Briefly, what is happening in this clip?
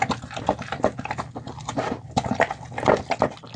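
Dog eating soft food of chicken, rice and cabbage from a bowl: irregular chewing with many sharp clicks.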